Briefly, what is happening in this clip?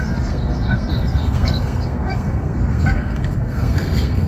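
Distant birds calling.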